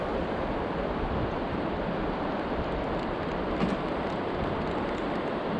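Steady rushing noise of flowing river water and wind around a kayak, with a light knock about four seconds in.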